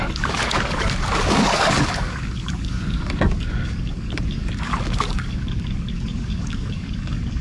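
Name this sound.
fish splashing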